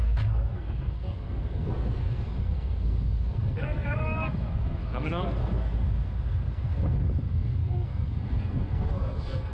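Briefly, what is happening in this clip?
Wind buffeting the microphone over the running engines of a sportfishing boat: a steady low rumble that swells now and then, with short bits of faint voices.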